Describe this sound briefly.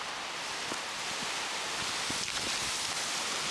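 Steady rush of wind and waves on a rocky shore, an even hiss with a few faint ticks.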